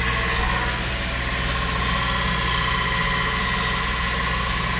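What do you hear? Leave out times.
A sailing yacht's inboard engine running steadily under way, a constant drone.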